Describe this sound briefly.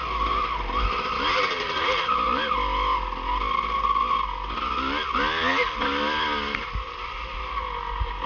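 Off-road dirt bike engine ridden hard, its revs constantly rising and falling with the throttle, with wind rumbling on the helmet-mounted microphone.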